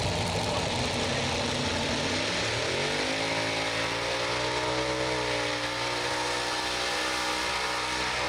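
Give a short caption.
Twin Chrysler Hemi engines with 14-71 superchargers on a modified pulling tractor running at full throttle under load.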